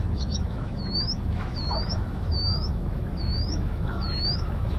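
A bird calling: a run of short whistled notes, each dipping then rising in pitch, about one every 0.8 s, after a few quick clustered notes at the start, over a low steady rumble.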